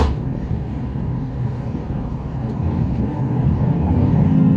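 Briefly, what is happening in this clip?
Inside a diesel passenger train.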